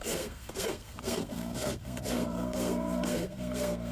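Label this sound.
file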